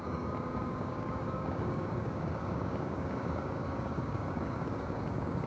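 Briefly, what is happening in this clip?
Electric dirt bike's motor and drivetrain whining while riding, the whine slowly rising and falling in pitch with speed, over a steady rush of wind and tyre noise.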